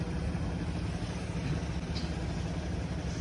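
Motorcycle engine idling steadily, a loud low rumble.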